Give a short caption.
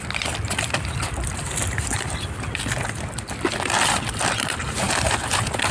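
Puppies eating scraps off a plastic tarp.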